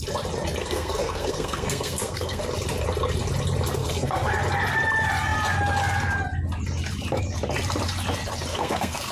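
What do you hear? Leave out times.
Low-pressure tap water running and splashing into basins as dishes are rinsed by hand, with clinks and knocks of dishware and plastic basins.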